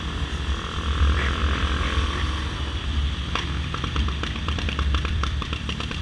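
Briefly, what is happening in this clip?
Honda motorcycle running as it rides along a street at around 40 to 50 km/h, with heavy wind rumble on the bike-mounted microphone.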